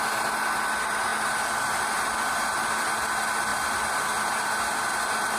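Conair Cord-Keeper 1600 hair dryer blowing hot air steadily, a constant rush of air with a steady high whine from its motor and fan.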